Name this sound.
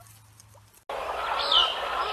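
birds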